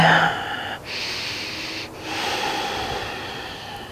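A woman breathing deeply through a yoga stretch: two long, hissing breaths, one about a second in and the next right after a short pause, each lasting a second and a half or more.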